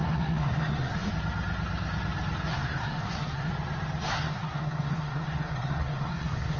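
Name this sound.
motorcycle engine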